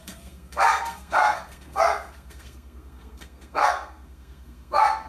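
A dog barking five times, three in quick succession and then two more a second or so apart, over a low steady hum.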